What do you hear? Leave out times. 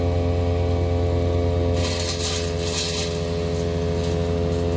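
Big Bear Power BBC-62 wood chipper's engine running steadily.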